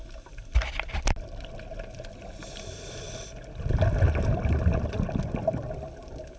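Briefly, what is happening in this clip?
Scuba regulator breathing underwater: a short hissing inhale through the demand valve.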